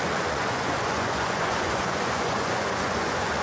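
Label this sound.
stream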